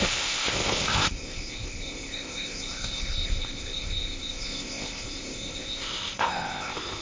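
Food sizzling in a pan, which stops abruptly about a second in. Insects then chirp steadily in rapid pulses, with one sharp click near the end.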